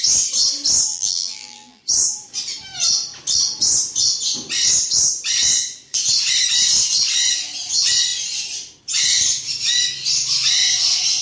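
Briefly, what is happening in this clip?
Many caged birds chirping together, a dense run of short high-pitched calls that overlap, broken by a few brief sudden gaps.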